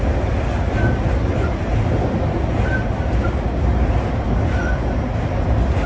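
Steady low rumble of a running train heard from inside the passenger carriage, with a few faint short high squeaks every second or two.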